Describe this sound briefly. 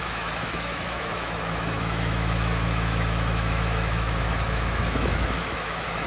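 Wheel Horse 418-A garden tractor's engine running steadily under load while driving its 42-inch single-stage snowblower, over the even hiss of snow being thrown. The low engine drone swells and fades a couple of times.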